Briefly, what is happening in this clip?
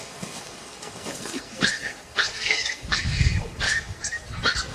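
Troop of baboons calling: many short, high-pitched cries overlapping and coming in flurries. A low rumble comes and goes underneath.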